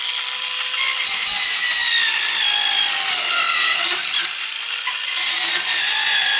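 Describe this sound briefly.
Electric double cut (dual-blade) saw cutting through a snowmobile chassis's running board. The motor's pitch sags as the blades bite into the metal and climbs back when they run free, several times, under a high rasping cutting noise.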